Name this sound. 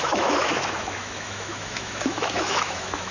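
kayak paddle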